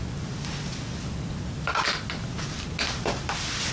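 Knife being slid back into its belt sheath: a few light clicks and short scrapes, in two clusters about two and three seconds in.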